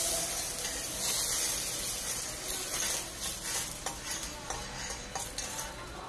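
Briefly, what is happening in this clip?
Fried onions and oil in a steel pot sizzling and bubbling hard with a little water added, while a metal spatula stirs and scrapes against the pot.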